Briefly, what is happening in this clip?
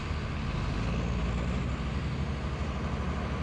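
Large John Deere four-wheel-drive tractor's diesel engine running steadily as it pulls a heavy Balzer 12000 liquid manure tanker along a gravel road, with tyres crunching over the gravel and a steady high whine over the engine.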